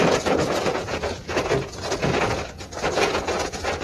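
Rain tapping faintly on a car's windscreen and roof, heard from inside the car as a soft haze of small ticks, with a few low cooing sounds among them.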